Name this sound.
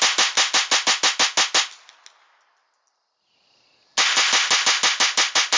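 rifle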